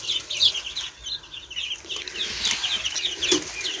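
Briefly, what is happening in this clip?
A brood of young chicks peeping.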